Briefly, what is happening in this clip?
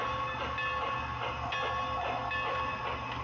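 Sound-equipped HO scale model of a 2-10-2 steam locomotive moving slowly through the yard.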